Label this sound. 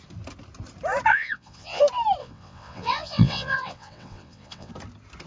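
squeals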